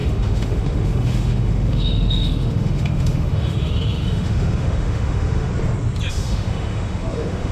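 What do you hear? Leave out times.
Water running from an outdoor tap over hands being rubbed and washed, splashing onto concrete, over a steady low background noise.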